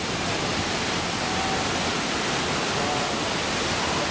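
A flood of water gushing and pouring down from a staged water main break, one steady, loud rush of water.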